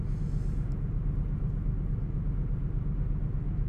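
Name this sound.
pencil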